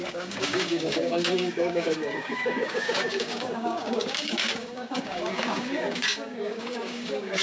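Sharp knocks and rattles of plastic buckets and metal scrap being moved by hand while rummaging through a junk pile, over birds calling in the background.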